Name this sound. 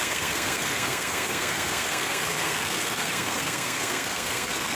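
rain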